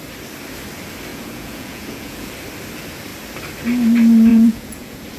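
A dog gives one low, steady whine lasting just under a second, about three and a half seconds in, over a steady hiss of heavy rain. The dog is restless because the rain keeps it from going out.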